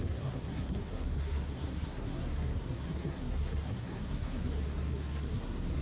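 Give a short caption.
Wind buffeting the microphone, giving an uneven low rumble.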